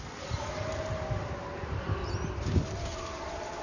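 Suburban street sound: a low rumble with a steady hum from traffic, and two short high bird chirps, one at the start and one a little after two seconds in.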